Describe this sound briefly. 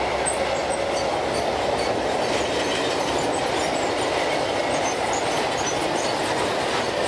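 Freight train of covered sliding-wall wagons rolling past, a steady noise of steel wheels on the rails.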